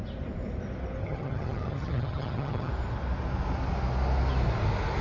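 Bus engine rumbling low, slowly growing louder to a peak about four and a half seconds in and then easing off.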